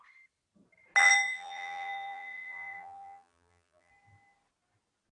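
A meditation bell struck once, about half a second in, ringing clearly with a few steady tones that fade away over about two seconds, marking a period of silent reflection.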